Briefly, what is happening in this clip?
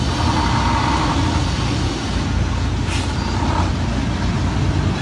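Several cars and a truck drive slowly past one after another with their engines running at low speed.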